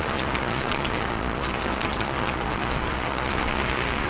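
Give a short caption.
Steady rain falling: an even, unbroken hiss with scattered single drops ticking through it.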